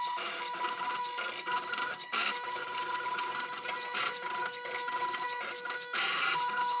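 Arduino-driven pen plotter built from CD/DVD-ROM drive mechanisms, its drive sled stepper motors whining with a steady tone as the pen draws, broken by short louder rasping bursts about two and a half seconds in and again near the end.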